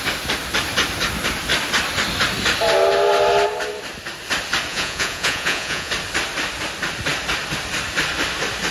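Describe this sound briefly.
Steam locomotive 3801, a NSWGR 38 class 4-6-2, working hard up a steep grade, its exhaust beating fast and evenly, heard from a carriage of the train it is hauling along with rail noise from the carriages.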